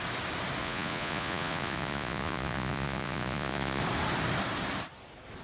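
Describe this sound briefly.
The Rain Oculus: water swirling down through a ceiling bowl and falling as a column into a pool below, making a steady, loud rush of falling water.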